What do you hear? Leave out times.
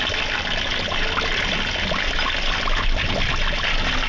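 Chicken drumsticks deep-frying in hot oil in a cast-iron cauldron: a steady, dense sizzle of fine crackles.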